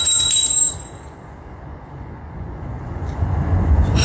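Metal scooter engine parts clinking together. In the first second a rapid cluster of clinks gives a bright ringing note. One sharp clink comes near the end.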